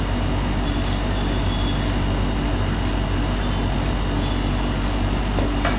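Steel grooming scissors snipping through a Maltese's white coat in quick, irregular crisp snips, several a second, that stop just before the end. A steady low hum runs underneath.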